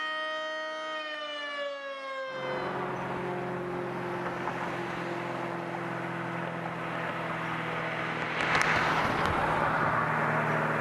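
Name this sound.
siren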